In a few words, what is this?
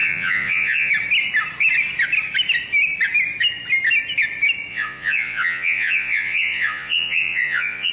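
bulbul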